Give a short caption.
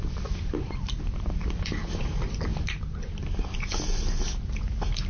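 Close-up eating sounds of Hershey's chocolate-coated almond ice cream bars being bitten and chewed. Many small, sharp cracks and crunches of the chocolate shell come at irregular moments, along with chewing.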